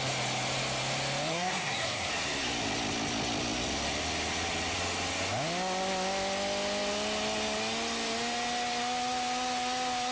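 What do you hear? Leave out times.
Small petrol engine revved again and again, each blip rising and falling in pitch.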